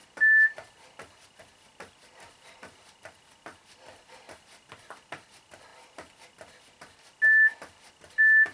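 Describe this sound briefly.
Workout interval timer beeping: a single short beep.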